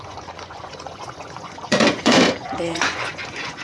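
Chicken afritada in coconut-milk sauce simmering in a metal pan. About halfway through, a metal spoon goes into the pan with a loud scrape, followed by shorter scrapes as it stirs in the freshly added chopped red chilies.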